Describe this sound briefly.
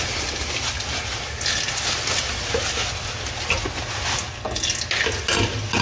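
A pry bar clicking and scraping against a stuck oil filter in a tractor's oil filter housing.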